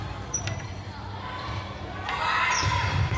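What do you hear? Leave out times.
Volleyball match in a gym.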